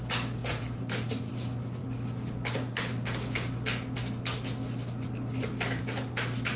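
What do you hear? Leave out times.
A tarot deck being shuffled by hand, heard as irregular runs of quick card flicks and snaps with short pauses between them. A steady low hum runs underneath.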